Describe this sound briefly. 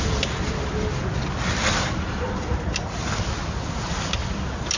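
A few sharp, irregular metallic clicks from a ratchet wrench and extension being fitted to and turned on the automatic gearbox's fill plug as it is screwed back in by hand. The clicks are faint.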